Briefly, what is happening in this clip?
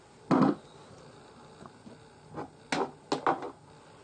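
Small hard objects, makeup compacts and brushes, clicking and knocking as they are picked up and set down on a table, about eight sharp knocks scattered irregularly.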